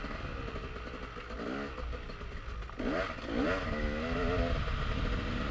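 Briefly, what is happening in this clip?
Enduro dirt bike engine revving up and down with the throttle on a tight woodland trail, with knocks and clatter from the bike over bumps.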